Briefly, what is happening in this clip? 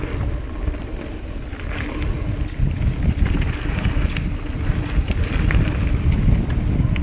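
Mountain bike riding fast down a dirt singletrack: wind rumbling on the microphone and tyres on dirt, with sharp knocks and rattles as the bike goes over bumps.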